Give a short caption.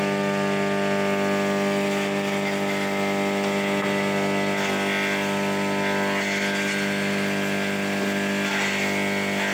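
Steady electric hum of a homemade grass chopper running, driven by a salvaged Sanyo water-pump motor turning the cutting blade.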